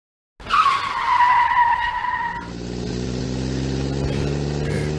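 Car tyres screeching for about two seconds, a squeal sliding slightly down in pitch, then a car engine running steadily.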